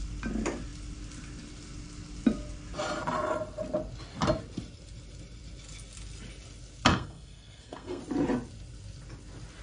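Food frying in a pan with a faint sizzle, while a utensil scrapes and knocks against the pan a few times, the sharpest knocks about two and six and a half seconds in.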